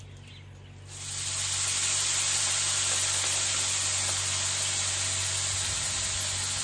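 Sliced squash and zucchini sizzling on a hot Blackstone flat-top griddle: a steady, loud hiss starts about half a second in as the vegetables hit the hot steel. A steady low hum runs underneath.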